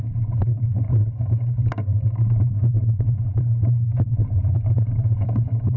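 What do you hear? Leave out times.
A loud, steady low rumble with frequent small clicks and rattles, picked up through a handlebar-mounted camera as the bicycle is wheeled along at walking pace.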